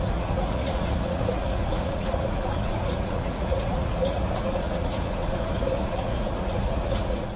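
Water running steadily into a container, cutting off suddenly near the end.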